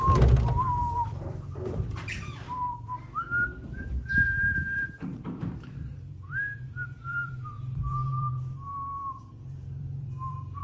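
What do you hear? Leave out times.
A man whistling a slow tune, one clear note at a time with the pitch stepping up and down and sliding between notes.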